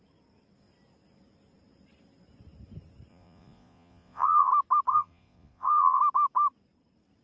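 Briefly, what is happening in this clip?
Zebra dove (perkutut) calling: seven short bursts of rapid cooing notes, spaced unevenly.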